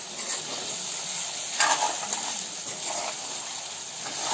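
Chicken feet and skin frying in a spicy masala in a metal kadai, sizzling steadily as a spatula stirs and scrapes through them, with a few louder scraping strokes.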